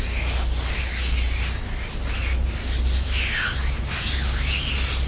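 Hands rubbing on bare skin: a palm sliding along a forearm, then palms rubbing together, making faint, irregular soft swishing strokes.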